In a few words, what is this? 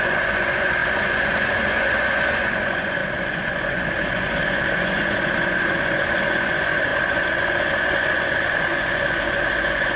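paramotor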